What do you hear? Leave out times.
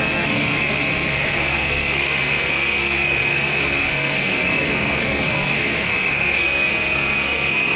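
RC Super Cub model plane's motor and propeller running steadily in flight, heard close from a camera on the plane itself. A high whine wavers gently in pitch with the throttle and airspeed, over a lower hum that swells and fades.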